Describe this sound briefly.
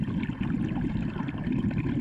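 Scuba diver breathing through a regulator underwater: a steady bubbling hiss.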